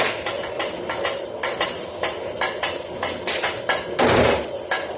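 Small clicks and handling knocks of a plastic cooking-oil bottle being uncapped and poured into a cooking pot, with one louder thump about four seconds in.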